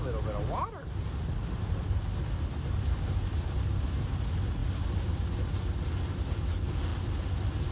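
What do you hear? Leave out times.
Cargo van driving through heavy rain, heard from inside the cab: a steady loud hiss of rain on the glass and body and tyre spray, over a low road-and-engine rumble.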